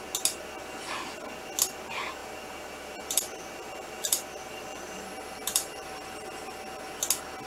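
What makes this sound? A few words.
clicks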